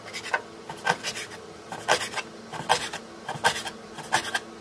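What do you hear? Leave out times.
Chef's knife slicing half-dried flatfish fillets into strips on a wooden cutting board.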